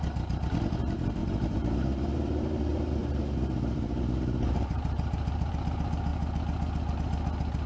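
Suzuki GS550 air-cooled inline-four motorcycle engine running while its carburettor is adjusted by hand, its exhaust leaking through a hole in a downpipe. The note shifts about half a second in and again about four and a half seconds in, then cuts off suddenly near the end.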